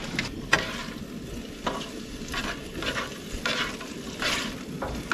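Small potatoes frying in oil in a pan, sizzling steadily, while a spatula scrapes and stirs them in about eight short, unevenly spaced strokes.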